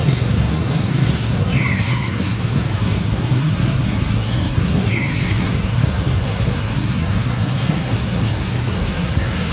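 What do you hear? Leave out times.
Outdoor ambience.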